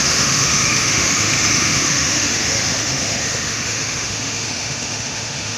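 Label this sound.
car engine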